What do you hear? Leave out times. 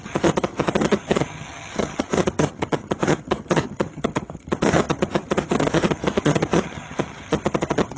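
Several 500-gram consumer fireworks cakes firing together: a dense, continuous barrage of launch thumps and crackling, popping aerial bursts.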